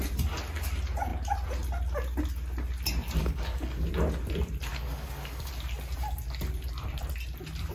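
A litter of Australian Shepherd puppies lapping and smacking at wet food in a metal pan, eating their first meal, with many small wet clicks and a few brief squeaks.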